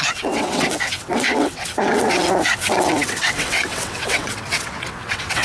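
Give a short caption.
Miniature pinscher dogs play-fighting, growling and barking at irregular moments. A few sharp knocks stand out as the loudest sounds.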